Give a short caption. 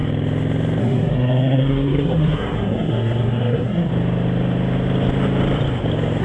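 Cruiser motorcycle engine accelerating away and shifting up through the gears, heard from the rider's helmet.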